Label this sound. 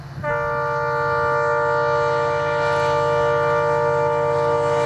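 train horn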